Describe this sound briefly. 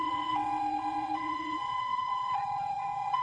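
Ambulance sirens.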